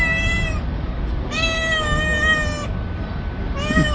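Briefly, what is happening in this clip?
Orange tabby cat meowing: three long, drawn-out meows with short gaps between them, each holding a steady pitch.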